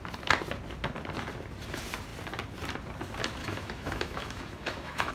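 Gift-wrapping paper crinkling and rustling as it is pulled off a wrapped box, in many short, irregular crackles.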